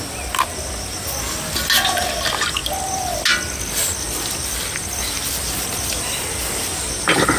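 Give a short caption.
A freshly caught fish thrashing in a metal pot of water.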